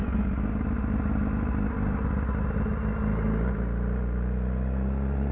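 BMW S1000RR sport bike's inline-four engine running at steady revs through a loud exhaust while riding, with a slight change in engine note about two thirds of the way through.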